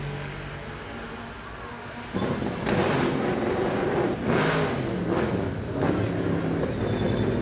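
Vintage race car engines running: a steady lower engine note, then about two and a half seconds in a much louder, rougher engine sound cuts in, with several brief sharp peaks.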